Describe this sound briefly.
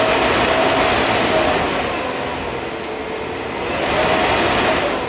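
Large 3D-printed PETG electric ducted fan running at speed on 48 volts.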